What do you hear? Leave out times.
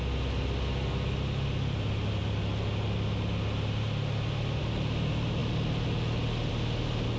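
Cockpit noise of a Van's RV-8's piston engine and propeller on final approach: a loud, steady drone.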